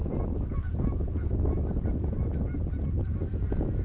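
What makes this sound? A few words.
goose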